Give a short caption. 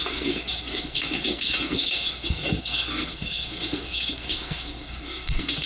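Handling noise from assembling a George Foreman grill by hand: plastic wrap crinkling and rustling.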